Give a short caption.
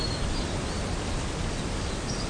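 Outdoor ambience: a steady low rumble with a few short, high bird chirps.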